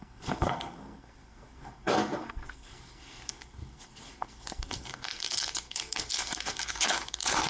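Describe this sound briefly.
Cardboard trading-card box being torn open and the foil wrapper of a card pack crinkled and ripped, in irregular bursts of tearing and rustling.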